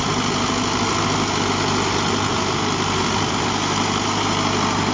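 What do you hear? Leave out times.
Four-cylinder turbo diesel engine of a ride-on paddy tiller running steadily under load while tilling flooded mud.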